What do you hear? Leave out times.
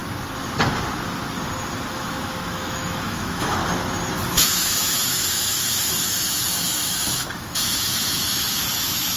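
Electro-hydraulic single-arm C-frame forging hammer working hot steel over a steady shop din, landing a handful of sharp blows.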